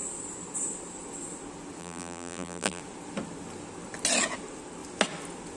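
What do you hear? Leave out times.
Steel spoon stirring cooked rice into a spinach and dal mixture in a pan, knocking sharply against the vessel now and then.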